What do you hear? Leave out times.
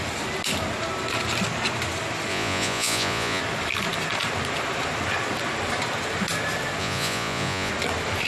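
Graham crackers and broken cracker pieces being laid and pressed into a plastic container, giving scattered light clicks and taps.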